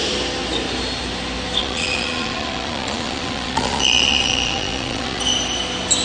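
Badminton shoes squeaking on the court mat several times during a rally, short high-pitched squeaks, with a single sharp racket hit on the shuttlecock a little before four seconds in, over a steady hum.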